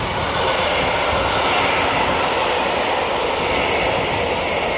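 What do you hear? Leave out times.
Freight train of container flat wagons rolling past at speed: a steady loud rumble of wheels on rail.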